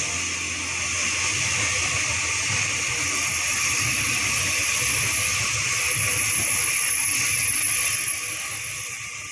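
Loaded coal hopper wagons of a long freight train rolling past: a steady rush of steel wheels on the rails over a low rumble, falling off somewhat near the end.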